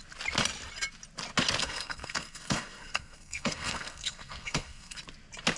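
Ice being broken up by hand with repeated sharp blows, about one strike a second, six in all.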